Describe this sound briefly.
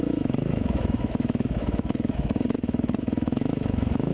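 Dirt bike engine running under load on a rocky singletrack climb, its pitch rising and falling as the throttle is worked, heard from the rider's helmet camera. Rocks scrape and clatter under the tyres.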